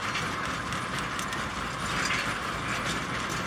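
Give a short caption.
Narrow-gauge field railway train running, heard from aboard a passenger coach.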